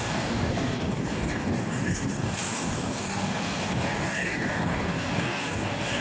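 Racing snowmobile engines running hard as the sleds lap the course, a steady engine drone with faint rising and falling whines.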